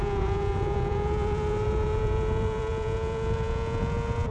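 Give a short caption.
Onboard sound of a BMW S1000RR 1000cc superbike's four-cylinder engine held high in the revs at racing speed, over a steady rush of wind.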